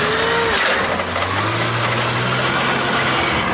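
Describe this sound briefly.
Heavy tracked tank on the move: its engine running and revving, its pitch rising and falling several times, over clanking steel tracks.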